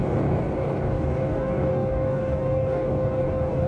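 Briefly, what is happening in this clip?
A 2011 New Flyer D60LFR articulated diesel bus with a Cummins ISL 330 engine, heard from inside while under way: steady engine drone and road noise, with a whine that slowly falls in pitch.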